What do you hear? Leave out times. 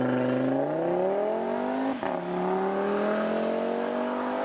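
2016 Audi RS 3's turbocharged 2.5-litre five-cylinder engine under hard acceleration. The revs climb and fall back repeatedly through a series of upshifts.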